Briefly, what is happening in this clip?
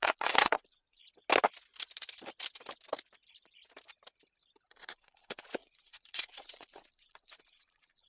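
Wooden board and steel clamps being handled on a workbench during a glue-up.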